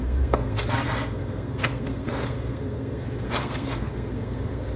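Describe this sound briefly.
Crushed pork rind crumbs rustling and crunching in a plastic container as chicken strips are pressed and rolled in them, in several short bursts over a steady low hum.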